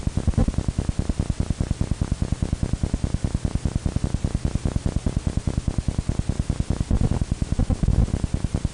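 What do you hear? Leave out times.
Noise on a VHS videocassette's audio track: steady hiss over a low buzz that pulses in a rapid, even rhythm, with no programme sound.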